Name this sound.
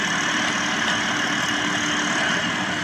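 bus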